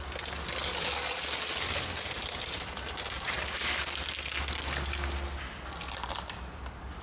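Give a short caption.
Masking tape being peeled off around a window sill, a crinkling, ripping sound that comes and goes.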